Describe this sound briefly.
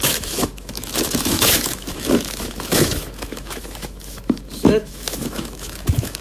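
Shiny gift wrapping paper being crinkled and torn open by hand, in irregular rustles and short rips.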